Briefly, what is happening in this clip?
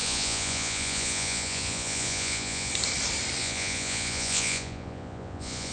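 Aerosol spray-paint can hissing as black letters are sprayed onto paper.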